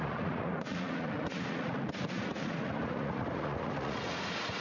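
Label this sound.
fireworks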